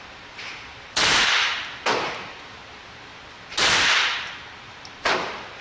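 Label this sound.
pistol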